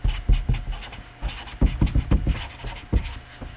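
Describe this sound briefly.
Irregular scratching, rubbing and tapping strokes of writing by hand.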